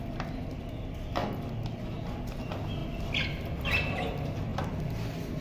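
Budgerigars giving a few short chirps around the middle, over faint clicks of a plastic seed feeder being fitted into a wire cage.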